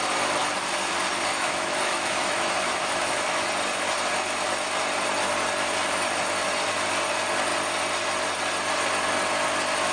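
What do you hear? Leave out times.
ZYCL 230 screw-and-plastic-anchor assembly machine running, its vibratory bowl feeders full of long M10 x 230 mm screws and anchors rattling. A steady, dense mechanical noise with a constant hum beneath.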